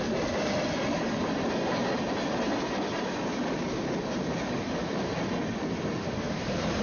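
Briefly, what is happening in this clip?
Freight cars of a long train rolling past at close range: a loud, steady noise of steel wheels on the rails, with scattered clacks.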